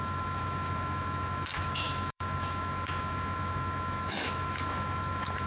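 Steady low electrical hum with a faint high whine, broken by a few short clicks, the loudest about two-thirds of the way through; the sound drops out for an instant a little before halfway.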